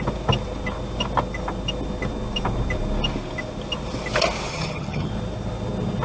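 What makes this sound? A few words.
car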